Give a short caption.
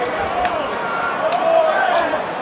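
Excited shouting of players celebrating, with several sharp hand slaps from high-fives, over steady stadium background noise.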